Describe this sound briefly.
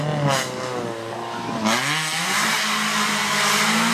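Rally car engines revving hard on a stage, several cars one after another. The pitch climbs through each gear, drops sharply at the gearshifts and dips when the cars brake for corners.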